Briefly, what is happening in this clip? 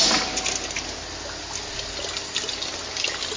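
Pneumatic piston filling machine (Maksindo MSP-FL300) cycling.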